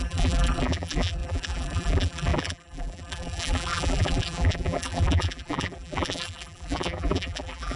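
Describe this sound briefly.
Wind buffeting the microphone with a heavy low rumble, over rushing water and the frequent, irregular slaps of an 81-litre wave windsurf board planing fast over chop.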